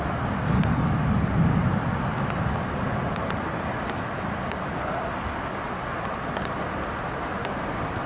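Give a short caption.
Steady hum of distant city traffic.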